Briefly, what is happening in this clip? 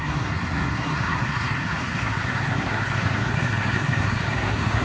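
Wood-Mizer LT40 hydraulic portable band sawmill running, its engine humming steadily as the band blade saws through a knotty pine log.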